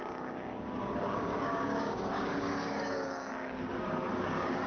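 V8 engines of a pack of NASCAR Truck Series trucks running at caution pace, a steady drone of several overlapping engine notes whose pitches drift slowly.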